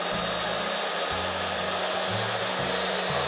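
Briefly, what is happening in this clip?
A 12-volt PTC heater's fan blows air in a steady rush, like a hair dryer, while its ceramic heating element runs hot.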